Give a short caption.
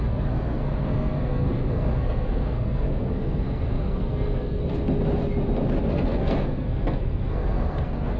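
Rába S16 racing truck's D2156 inline-six diesel running under way, heard from inside the cab as a loud, steady drone.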